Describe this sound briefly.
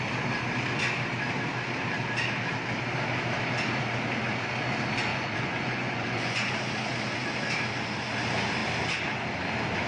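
Tracked combine harvester driving on concrete: its diesel engine running steadily while the crawler tracks clatter.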